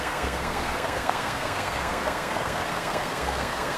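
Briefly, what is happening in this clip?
Small waterfall tumbling over rock ledges: a steady, even rush of water.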